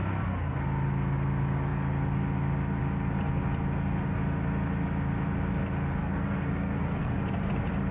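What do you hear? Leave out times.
25 hp Kohler V-twin engine in a 1987 Dodge Ram 50 pickup running steadily under load at around 4,000 rpm while the truck cruises, heard from inside the cab.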